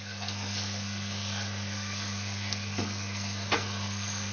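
A steady low electrical hum, like a kitchen appliance motor, with a few faint light clicks of a metal spoon against a saucepan as sauce is spooned over the baked wings.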